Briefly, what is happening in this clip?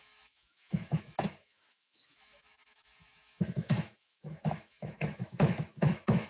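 Typing on a computer keyboard, heard through a video-call microphone.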